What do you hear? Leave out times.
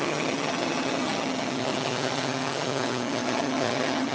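Light limited super stock pulling tractor's turbocharged diesel at full throttle under the load of a weight-transfer sled, with a high turbo whistle over the engine note.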